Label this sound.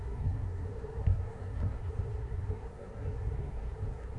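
hum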